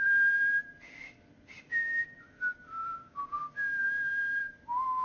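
A man whistling a short tune of held notes. The notes step up and down in pitch and end on the lowest note near the end.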